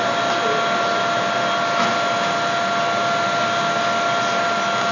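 Steady rushing roar of a glass studio's gas-fired reheating furnace (glory hole) and its blowers, with a few constant hums over it.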